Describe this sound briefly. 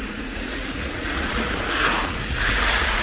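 Wind rushing over the microphone and the rumble of mountain bike tyres rolling fast down a dry, rocky dirt trail, with a few knocks from the bike over rough ground.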